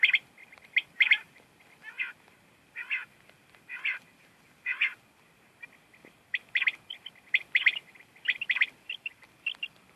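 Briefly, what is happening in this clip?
A hunting dog's beeper collar sounding its point alarm.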